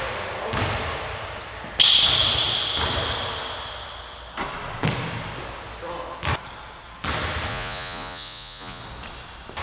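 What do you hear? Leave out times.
Basketball bouncing and thudding on a hardwood court in a large empty gym, each hit echoing. The hits are irregular.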